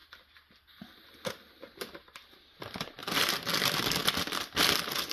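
Plastic instant-noodle packet being handled: a few faint rustles and clicks at first, then loud crinkling and crumpling from about three seconds in.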